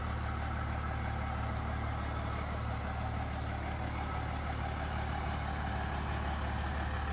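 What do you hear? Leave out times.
Cummins 12-valve 5.9 L straight-six diesel in a Ford F-350 running steadily as the truck drives slowly.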